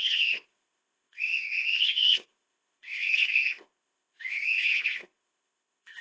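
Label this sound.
owl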